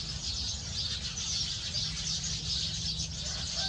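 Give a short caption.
A flock of small birds in the trees chattering continuously, a dense mass of high chirps.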